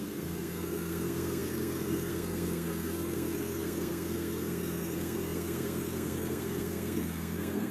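Nissan SR20 2.0-litre inline-four petrol engine running at a steady idle on a test stand, powered through its original wiring.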